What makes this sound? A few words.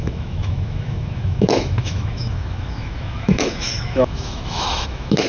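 cricket bat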